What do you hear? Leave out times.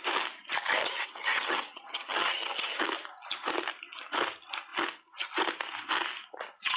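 Close-miked chewing of hard frozen cola ice bars coated in matcha powder.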